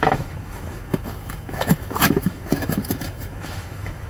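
Cardboard shipping box being opened by hand: scattered scrapes, taps and rustles as the flaps are pulled back and the inner box lid is lifted, with a sharper knock about two seconds in.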